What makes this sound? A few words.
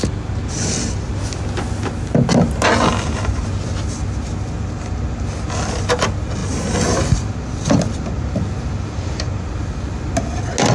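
sparkler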